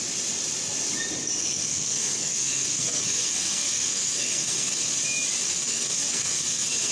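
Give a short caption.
Heavy diesel truck running with a loud, steady high hiss over a low engine rumble.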